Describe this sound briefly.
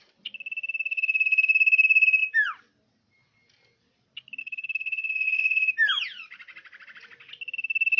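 Common iora (cipoh) singing loudly and persistently.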